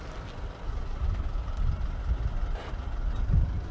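Wind buffeting the microphone: an uneven low rumble that rises and falls in gusts, growing louder about a second in.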